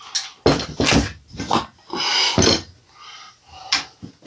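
Gear being handled and set down on a cloth-covered table: about five short knocks and thumps spread over a few seconds, with a brief rustle in the middle as things are shifted, the last knock as the crossbow is moved into place.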